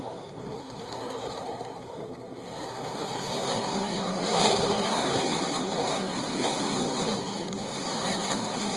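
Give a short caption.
Heavy rain on a car's windows and roof, heard from inside the car, growing steadily heavier.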